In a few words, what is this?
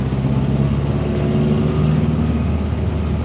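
car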